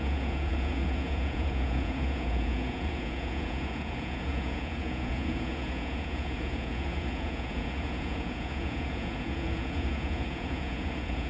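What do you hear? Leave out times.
Piper Cub's engine and propeller running steadily in cruise flight, a constant low drone with a heavy rush of propeller wash and wind over the outside-mounted microphone.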